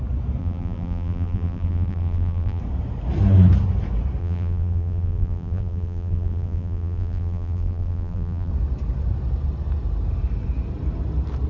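A 2022 Mitsubishi Outlander backing slowly makes a low, steady rumble. About three and a half seconds in there is a brief, louder thump.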